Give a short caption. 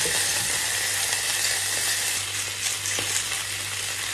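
A few light clicks of a knife cutting potatoes.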